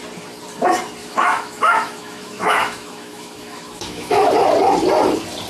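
Dog barking: four short barks spread over about two seconds, then a louder, longer run of barking about four seconds in.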